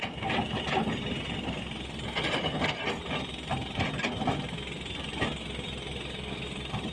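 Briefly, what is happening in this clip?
SANY SY220C hydraulic excavator's diesel engine running under load, with irregular clanks and scrapes as the steel bucket digs into rocky earth and stone.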